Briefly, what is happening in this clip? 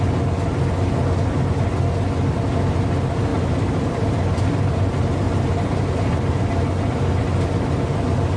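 Steady low engine drone with a constant hum, from a boat or ship on the water.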